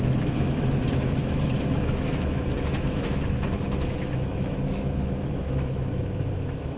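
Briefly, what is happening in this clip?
Mercedes-Benz Citaro city bus idling while stationary, its engine running steadily.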